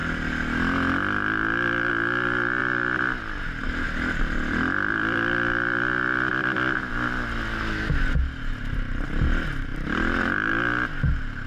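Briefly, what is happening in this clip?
Bombardier DS650 sport ATV's single-cylinder four-stroke engine under the rider, revving up and easing off again and again as the quad is ridden hard.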